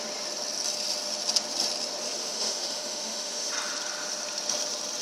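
Şahinler metal-cutting band saw running, a steady hum with a high hiss. The sound grows harsher a little before four seconds in, and there are a few light clicks.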